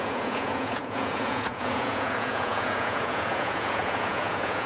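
Steady rushing noise of highway traffic passing close by, swelling a little through the middle, with a couple of faint clicks about a second in.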